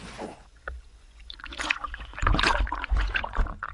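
Water sloshing and splashing close to the microphone, with a run of clicks and crackles and a loud low rumble in the second half.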